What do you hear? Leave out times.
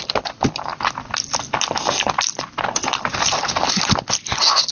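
Mukbang eating sounds: a person chewing and biting mouthfuls of spicy mutton and rice eaten by hand, a dense, irregular run of sharp mouth clicks.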